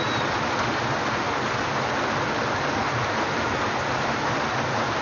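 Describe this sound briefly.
Steady rain: an even, unbroken hiss with no distinct drops or pauses.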